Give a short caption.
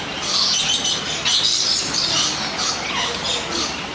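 Aviary birds, lorikeets among them, squawking and chattering.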